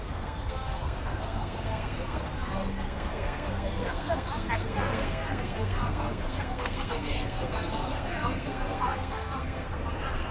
Matsu Pilgrimage Procession, Traffic sound, A lot of people
27 February 2017, 10:15